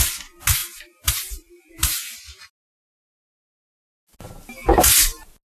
Broom Medley
A collection of broom sounds: Sweeping on a hard surface, picking up the broom, swooshing the broom through the air.
Created from the sound files:
pick-up-broom, sweeping, sweep, swoosh, broom